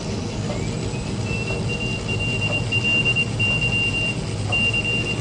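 A Morse code (CW) signal picked up by a Sudden Storm II receiver over band hiss: a single high beep that glides up in pitch as the tuning knob is turned, then holds a steady note broken on and off into dashes.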